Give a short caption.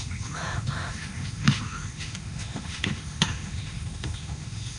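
Domestic waterfowl calling in repeated runs of short calls, with scattered clicks of a metal spoon against a plastic bowl.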